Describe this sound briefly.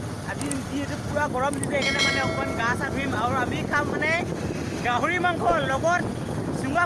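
A young man talking excitedly over the steady running of a motorcycle, with wind noise on the microphone as the bike rides along.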